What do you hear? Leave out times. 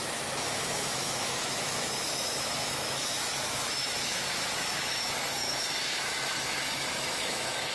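Eurocopter EC135 P1 helicopter, its twin Pratt & Whitney turbines and rotor running loud and steady as it lifts off the pad and flies overhead.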